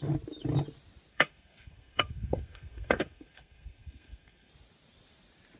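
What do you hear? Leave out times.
Steel tyre levers working a motorcycle tyre bead off an alloy rim: a run of knocks, scrapes and dull thumps.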